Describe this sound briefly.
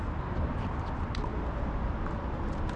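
Footsteps on a tennis court over a steady outdoor background, with a few sharp tennis-ball impacts.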